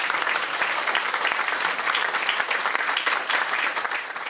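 Audience applauding: dense, steady clapping that starts to fade near the end.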